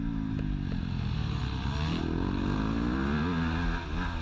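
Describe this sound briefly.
Yamaha YZ250F four-stroke single-cylinder motocross engine heard from on the bike, revving hard and dropping back again and again as the rider accelerates, shifts and shuts the throttle around the track.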